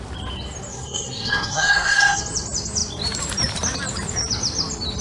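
Small birds singing, quick high chirps and trills, with a drawn-out high whining call about one and a half seconds in and again near the end.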